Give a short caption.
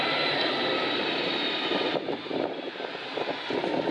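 Single-decker diesel buses driving past close by, one after the other.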